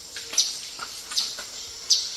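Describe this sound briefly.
Birds calling in the forest canopy.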